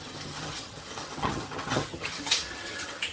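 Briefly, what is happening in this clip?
A 10-euro banknote being folded and creased between the fingers: faint, irregular paper crinkling and rustling with short crisp crackles.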